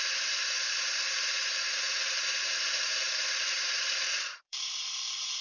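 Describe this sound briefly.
Wood lathe running with a chisel cutting into the spinning wooden blank: a steady whir with a hiss of shaving wood.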